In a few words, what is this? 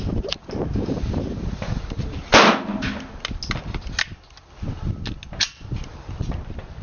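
pistol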